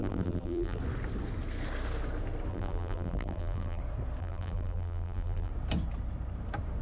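Steady wind rumble on the microphone, with water splashing as a hooked California halibut thrashes and is netted beside the boat. A few sharp clicks come in the second half.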